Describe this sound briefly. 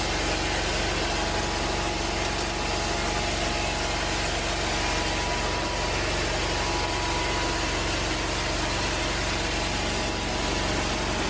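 Rotovac 360i rotary carpet-extraction head running over carpet under vacuum suction, a steady loud machine drone with a constant whine, extracting the cleaning solution from the pile.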